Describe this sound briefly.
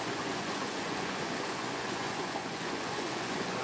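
Steady rush of a mountain stream.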